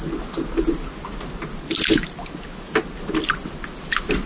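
Steady high-pitched chirring of night insects, with a few faint clicks and knocks, the sharpest about two seconds in.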